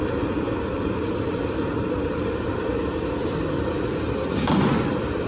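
A large metal cooking-pot lid clattering once as it is picked up, about three-quarters of the way through, over a steady low rumble.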